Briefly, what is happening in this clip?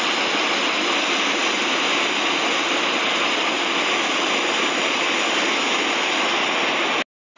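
Iguazu Falls' huge waterfall, a loud, dense, steady rushing of falling water.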